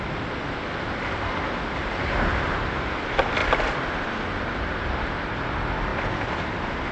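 Steady rumble of a moving vehicle, swelling briefly about two seconds in, with a few sharp clicks about three and a half seconds in.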